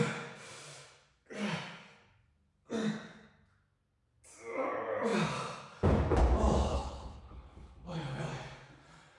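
Hard, voiced exhalations from a man straining through dumbbell rows to failure, one about every second and a half. About five and a half seconds in, a pair of hex dumbbells is set down on rubber gym flooring with a heavy thud, the loudest sound, followed by panting.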